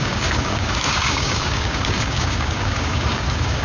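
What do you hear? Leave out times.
Light scattered clicks and rubbing as rubber-booted ignition wires are handled and pushed onto a distributor cap, over a faint steady background hiss.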